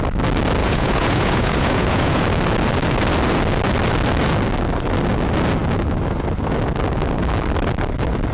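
Strong wind buffeting the microphone: a loud, steady rumble of noise, heaviest in the low end, with no let-up.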